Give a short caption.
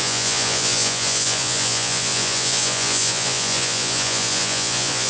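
Pencil painting machine running: a steady hiss with a constant low hum underneath.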